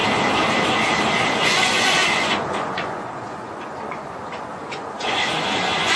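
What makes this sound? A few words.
cordless power tool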